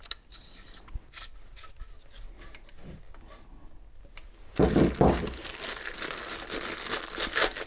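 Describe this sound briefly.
Plastic packaging bags crinkling and tearing as pipe fittings are unwrapped, with small clicks and clinks of metal fittings being handled.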